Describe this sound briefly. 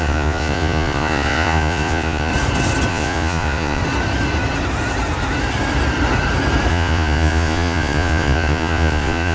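Kintetsu 2800 series electric train running at speed, heard from inside the front car: a steady rumble of wheels on rail with a faint wavering whine above it.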